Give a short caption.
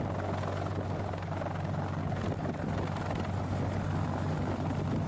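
CH-53E Super Stallion heavy-lift helicopter hovering close by, its rotor and three turbine engines running loud and steady, with a low hum under a thin high whine.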